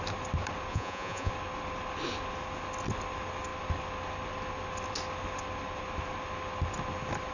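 Scattered light clicks and taps at irregular intervals, over a steady faint electrical hum.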